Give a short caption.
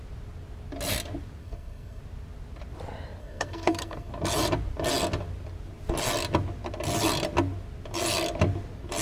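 Hand socket ratchet tightening the clamp bolts of a skid plate, a burst of ratcheting clicks on each swing.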